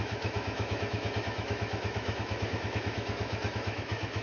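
Honda Tiger Revo 2008's single-cylinder engine idling steadily, with an even beat of exhaust pulses, about ten a second.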